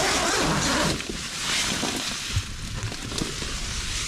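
A tent door zip pulled open in one long rasp lasting about a second and a half, followed by quieter rustling of the tent's nylon fabric.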